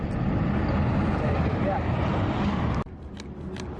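Steady road traffic noise with faint voices in it. It drops away suddenly about three seconds in, leaving a quieter background with a few small clicks.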